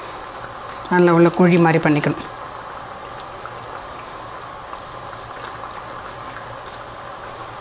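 A woman speaks briefly about a second in; the rest is a steady, faint hiss with no distinct events.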